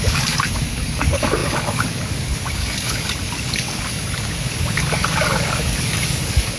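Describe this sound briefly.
Water splashing and trickling, with many small clicks and knocks scattered through it.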